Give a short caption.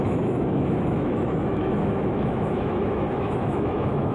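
Minsk metro train running, heard from inside the passenger car: a steady loud rumble and rattle of wheels on rails.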